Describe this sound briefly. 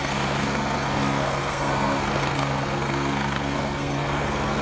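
Police helicopter running close by, taking off: a steady, loud rotor and turbine drone with a constant low hum and no rise or fall.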